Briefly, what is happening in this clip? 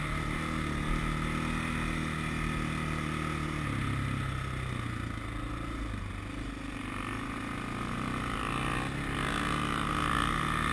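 Honda 400EX sport quad's single-cylinder four-stroke engine running steadily under way, its pitch stepping up and down with the throttle.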